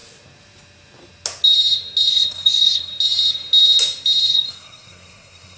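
Killer RC Killer Bee kill-switch buzzer, mounted inside an HPI Baja 5T's plastic radio box, beeping about twice a second, six high beeps with the last one longer, its signal that the engine is killed. A sharp click comes just before the beeping starts, and another just before it stops.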